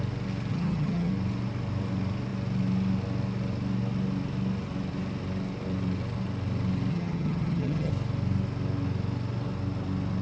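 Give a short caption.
Lawn mower engines running steadily, a continuous drone whose pitch wavers a little as they work, with wind noise underneath.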